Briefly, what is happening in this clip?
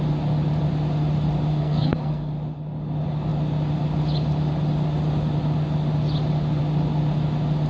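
Steady low machine hum, unchanging in pitch.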